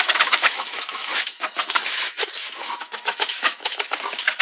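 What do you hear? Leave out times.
Felt-tip marker scratching and squeaking across pressed paper in quick, repeated back-and-forth strokes as lines are drawn.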